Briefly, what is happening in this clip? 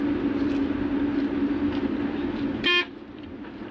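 Car engine and road noise heard from inside the cabin, a steady drone while driving.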